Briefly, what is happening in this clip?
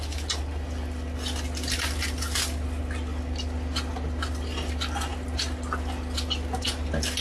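Scattered crisp crunches and clicks of crispy pata (deep-fried pork knuckle) skin being bitten, torn and chewed, over a steady low hum.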